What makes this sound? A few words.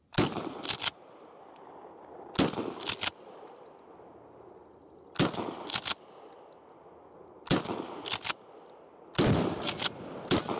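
shotgun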